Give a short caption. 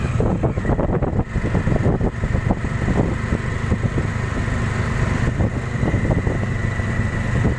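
A small motor vehicle's engine running steadily as it drives along the road, with a thin steady whine and frequent rattles and knocks from the body over the road surface.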